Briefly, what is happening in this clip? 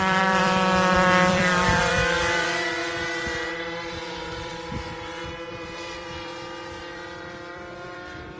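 Twin Evolution gas engines of a Phoenix Models Cessna 337 RC model, front and rear, droning steadily in flight.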